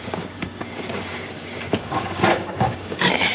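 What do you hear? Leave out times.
Molded floor carpet in a VW Mk5 GTI being pulled loose and folded over by hand.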